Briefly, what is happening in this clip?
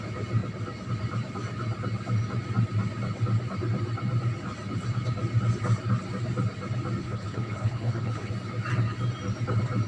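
Whiteboard eraser rubbing across the board in irregular strokes, over a steady low hum.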